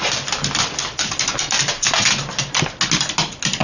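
Claws of several small spaniels clicking and tapping on a hardwood floor as the excited dogs shuffle about, a quick irregular patter of clicks.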